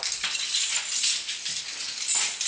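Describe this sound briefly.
Clicks and knocks from a front door's metal lever handle and latch as the door is worked open.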